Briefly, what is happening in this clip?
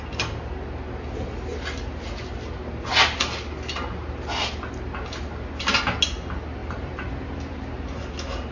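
Hydraulic bottle-jack shop press pressing a tapered roller carrier bearing onto a Dana 30 locker carrier.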